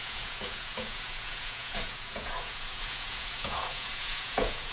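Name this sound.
frying pan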